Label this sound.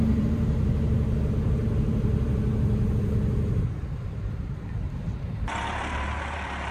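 dump truck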